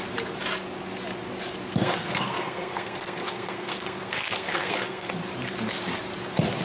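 Two sharp thuds of a football being kicked, about four and a half seconds apart, over a faint steady hum.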